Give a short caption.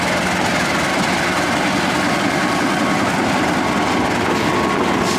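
A diesel-electric locomotive hauling a passenger train approaches and passes.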